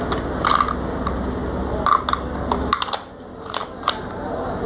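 Light plastic clicks and clacks from a brick-built toy pistol, an Ausini MP-45 assembled from Lego-compatible bricks, as it is turned over and handled in the hands. There are several separate clicks, most of them in the middle of the stretch.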